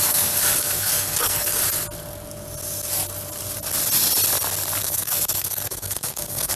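Thin plastic freezer bag full of frozen tomato slices crinkling and rustling as it is handled while the air is drawn out of it through a drinking straw, with a steady airy hiss throughout.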